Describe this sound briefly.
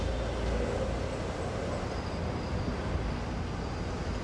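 Hino 500 concrete mixer truck driving, heard from inside the cab.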